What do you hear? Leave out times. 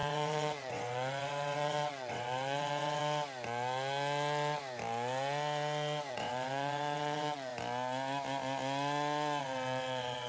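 Stihl 070 two-stroke chainsaw at high revs, rip-cutting a merbau hardwood beam lengthwise into planks, its pitch wavering under load.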